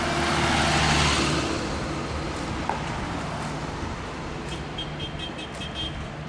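Street traffic: a car drives past, swelling and fading about a second in, over a steady low rumble of road traffic. A single sharp click comes about halfway through.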